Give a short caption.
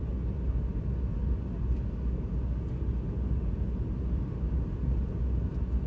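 Steady low cabin rumble inside a Boeing 717 on approach to landing: airflow noise and its two rear-mounted BR715 turbofans, heard from a window seat over the wing.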